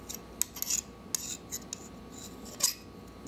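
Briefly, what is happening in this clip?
Irregular short, sharp scrapes and clicks, about a dozen, dry and high-pitched.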